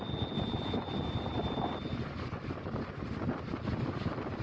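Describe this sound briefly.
City bus in motion heard from inside the cabin: continuous engine and road noise on wet streets.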